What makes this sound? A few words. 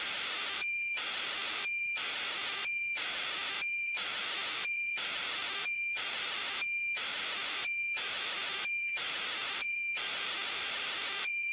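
radio static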